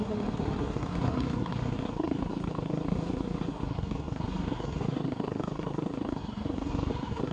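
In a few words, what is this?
motorcycle engine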